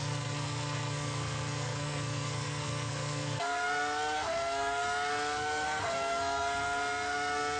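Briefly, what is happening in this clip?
Ferrari F2004's V10 Formula One engine held at one steady, unchanging note, as on the pit-lane speed limiter.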